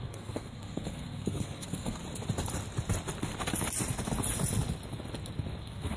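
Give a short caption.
Hoofbeats of a Welsh Cob mare moving at speed around a dirt round pen.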